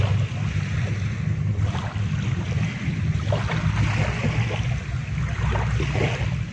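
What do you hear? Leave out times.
Small waves of a calm sea lapping and washing up a sandy shore. Each wash brings a fizzing hiss, a few of them louder, over a steady low rumble.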